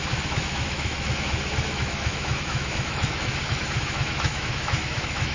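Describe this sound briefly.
Sawmill engine running steadily at idle with a fast, even low pulse. The saw is not cutting.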